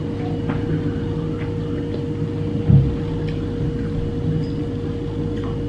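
Steady low room hum with a faint constant tone, under scattered soft clicks and ticks from fingers on a plate of food and on a phone screen, and one dull low thump about two and a half seconds in.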